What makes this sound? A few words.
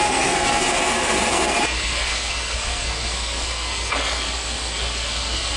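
traffic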